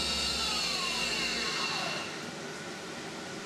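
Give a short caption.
CNC milling machine spindle taking a light finish pass in alloy steel with flood coolant, a steady high whine over a low hum.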